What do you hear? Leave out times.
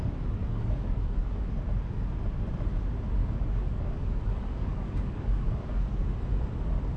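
Steady low rumble of wind and road noise during a city bicycle ride, with traffic around.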